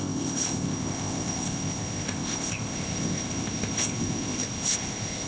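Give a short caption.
A cloth rag rubbing and scrubbing over the metal of a disc-brake caliper bracket and its pad clips, with a few clicks as the metal is handled.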